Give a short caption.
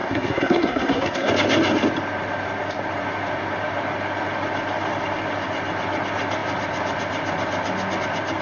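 CQ9325 benchtop metal lathe running with a steady hum while a round-nose high-speed-steel tool turns a rough cast-aluminium bar on medium feed.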